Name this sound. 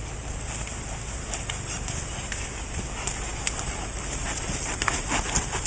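horse hooves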